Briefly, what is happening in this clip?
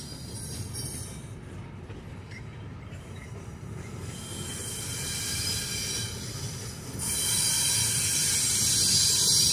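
CSX intermodal freight train's well cars rolling past: a steady rumble of steel wheels on rail with some clickety-clack. High-pitched wheel squeal comes and goes.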